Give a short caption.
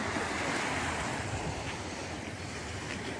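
Small sea waves washing against a stone seawall, the surf noise swelling and easing, with wind buffeting the microphone.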